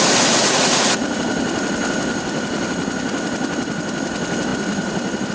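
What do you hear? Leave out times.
CH-47F Chinook helicopter running, its two Lycoming T55 turboshaft engines giving a steady high whine over the rush of its turning rotors.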